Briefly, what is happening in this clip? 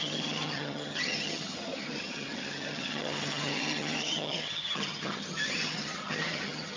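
Electric radio-controlled monster trucks driving on a concrete floor. Their motors and gears make a whine that rises and falls in pitch as they speed up and slow down.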